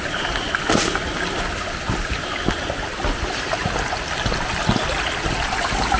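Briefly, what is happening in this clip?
A small mountain creek running steadily over rocks, with scattered footfalls on dry leaves.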